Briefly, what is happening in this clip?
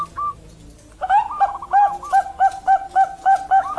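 Bangkok-type zebra dove (perkutut bangkok) cooing.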